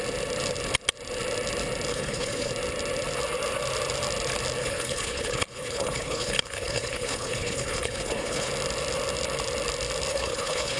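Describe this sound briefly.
Motorcycle engine running under way, heard from an onboard camera, loud and steady.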